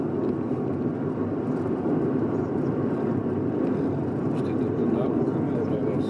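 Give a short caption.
Steady road and engine noise of a car driving at highway speed, heard from inside the cabin.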